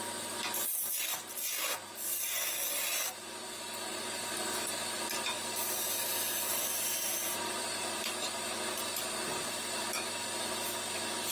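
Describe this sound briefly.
Wood lathe spinning while a hand-held chisel cuts a wooden blank.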